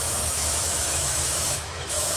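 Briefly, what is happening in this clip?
Airbrush hissing steadily as it sprays paint.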